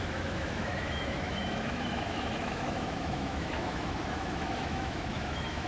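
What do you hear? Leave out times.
Indonesian diesel-electric locomotive approaching with a train of passenger coaches, its engine a steady low rumble.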